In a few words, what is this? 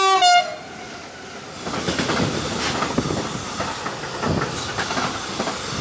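freight train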